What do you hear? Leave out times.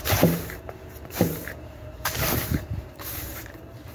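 Long-handled broom sweeping sand and dust off a tiled floor.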